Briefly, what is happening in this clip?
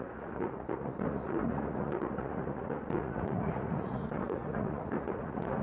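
Aerial fireworks shells bursting in a run of sharp bangs over a rolling rumble.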